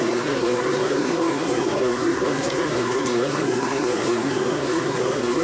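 A steady hum with several fixed pitches, from a running small motor or appliance, broken only by a few faint clicks.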